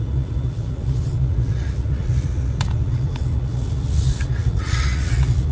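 Steady low rumble of a car's engine and tyres heard from inside the cabin as it drives slowly, with two faint clicks near the middle.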